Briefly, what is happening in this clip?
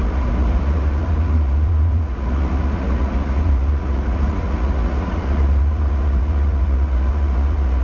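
Dodge Charger's engine and road noise heard inside the cabin, a heavy low rumble as the car slows from about 50 mph to walking pace.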